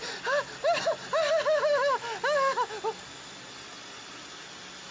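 A voice sings a quick run of about ten short notes, each one bending up and down in pitch, and stops a little after three seconds, leaving a low steady hiss.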